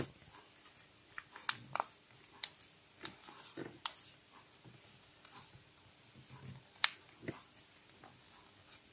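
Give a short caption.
Paper being creased and folded by hand into an origami model: faint, scattered crinkles and short sharp snaps.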